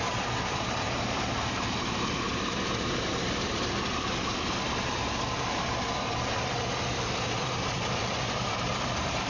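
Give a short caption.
A GMC Yukon Denali's 6.0-litre LQ4 Vortec V8 idling steadily.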